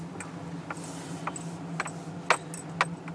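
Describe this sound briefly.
Car on the move heard from inside the cabin: a steady low hum with scattered light clicks and rattles.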